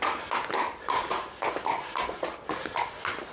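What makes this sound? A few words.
horse hooves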